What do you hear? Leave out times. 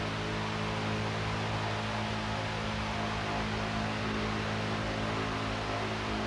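A steady low hum with a constant hiss behind it.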